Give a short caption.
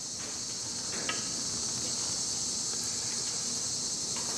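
Carriage of a Monarch Series 90 engine lathe being traversed along the bed.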